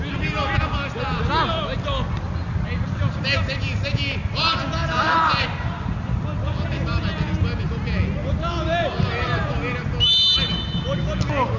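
Youth footballers shouting and calling to each other on the pitch during open play. About ten and a half seconds in comes a short, loud, high whistle blast from the referee, followed a second later by a single sharp knock.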